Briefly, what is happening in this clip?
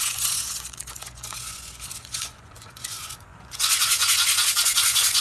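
Airsoft gun firing.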